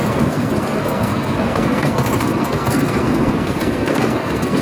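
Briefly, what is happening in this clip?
Miniature railway carriage running along the track: a steady rumble of wheels on rail, with irregular clicks as the wheels pass over the rail joints.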